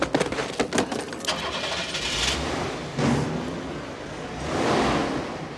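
A van engine starting: a quick run of clicks and rattles, then the engine catches and revs in two surges, about two and a half and four and a half seconds in.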